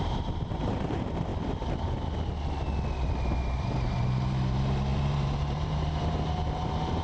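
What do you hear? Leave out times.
BMW K75's inline three-cylinder engine pulling the bike along, its pitch rising and falling with the throttle through the bends.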